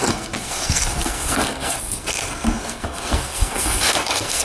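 A cardboard shipping box being opened: packing tape pulled off the top seam and the flaps folded back, with kraft packing paper crinkling. Irregular ripping, scraping and rustling throughout.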